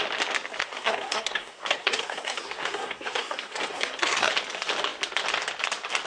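Plastic packaging rustling and crinkling, a quick run of small crackles, as a hand rummages for and draws out an underwear pack sealed in a plastic pouch.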